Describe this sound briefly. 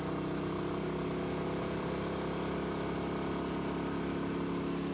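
Royal Enfield Classic 350's single-cylinder engine running steadily under way, its note shifting slightly a few times with the throttle.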